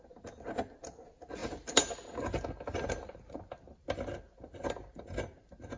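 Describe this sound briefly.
A steel jaw puller being set up on a raw water pump's pulley.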